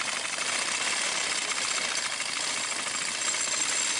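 Horse-drawn mowing machine cutting standing wheat, its reciprocating cutter bar chattering steadily and fast.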